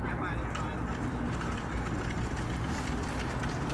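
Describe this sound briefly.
Steady low rumble of outdoor traffic and vehicles, with faint, indistinct voices in the background.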